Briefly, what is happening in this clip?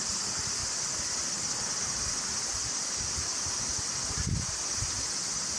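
Steady rushing of a shallow river flowing over a low weir.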